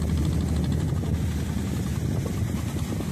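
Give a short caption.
An engine running steadily at low revs, slowly fading, over the wash of breaking surf.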